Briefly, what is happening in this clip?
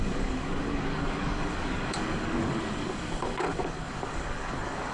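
Wind noise on the microphone with a faint passing engine hum, and a few sharp knocks of a wooden board being handled on a table saw.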